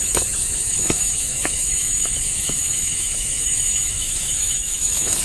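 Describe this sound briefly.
Steady high-pitched chirring of insects.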